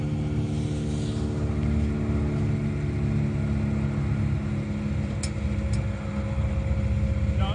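Ford Bronco's engine idling steadily, with two faint clicks around the middle.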